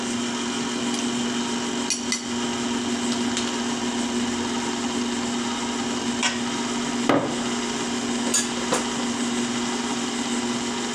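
KitchenAid Ultra Power stand mixer's motor running steadily as its flat beater mixes bath-bomb dry ingredients while the wet ingredients are poured in, switched on just after the start and off near the end. A few knocks and clinks ring out over the hum, the loudest a little past halfway.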